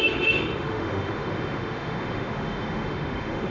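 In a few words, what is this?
vehicle horn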